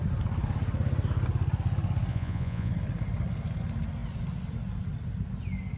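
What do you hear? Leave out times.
A small engine running steadily at low revs, a low continuous rumble.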